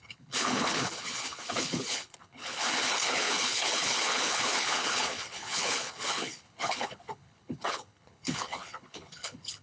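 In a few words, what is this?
plastic bag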